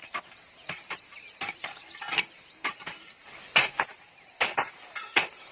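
Two hand hoes chopping into dry, clodded earth: irregular sharp strikes, about two a second, some coming in quick pairs as the two hoes land almost together.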